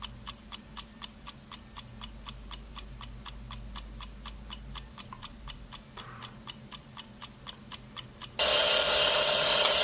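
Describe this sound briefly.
Mechanical twin-bell alarm clock ticking steadily.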